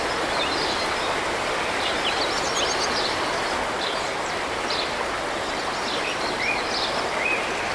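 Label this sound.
birds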